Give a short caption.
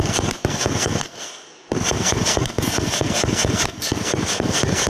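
Handgun shots fired at steel targets.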